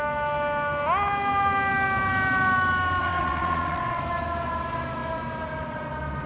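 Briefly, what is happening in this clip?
Fire engine siren rising quickly.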